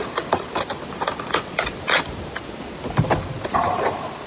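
Sharp plastic clicks and crackles from a clear plastic disc case being handled and opened, with the loudest snap about two seconds in.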